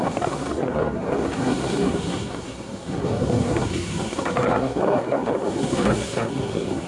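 Wind buffeting the microphone aboard a sailing yacht under way, with the rush of the sea around it; the noise surges and dips unevenly, easing briefly about two and a half seconds in.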